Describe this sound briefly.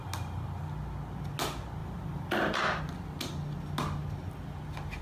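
Scissors cutting a thin, rigid clear plastic container: a series of sharp, irregularly spaced snaps and cracks as the plastic gives.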